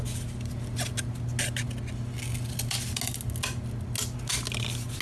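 Scissors cutting through corrugated cardboard: soft handling at first, then a run of sharp snips through the second half.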